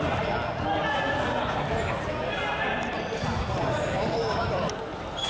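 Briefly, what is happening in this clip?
Players' voices echoing in a large indoor sports hall, with a basketball bouncing on the court floor now and then.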